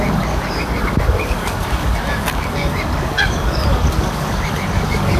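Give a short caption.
Mute swan cygnets giving a steady string of short, high peeps.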